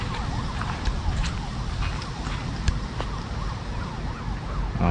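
Footsteps on a grassy dirt track with wind rumbling on the microphone. Behind them a faint warbling tone rises and falls several times a second throughout.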